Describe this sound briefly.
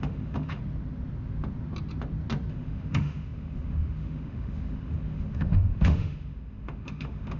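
Steady low hum of a running machine motor.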